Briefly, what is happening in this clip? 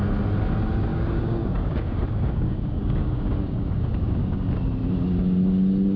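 Triumph Daytona 675's inline three-cylinder engine under way, its pitch climbing in several runs and dropping back between them as the bike accelerates and shifts up through the gears.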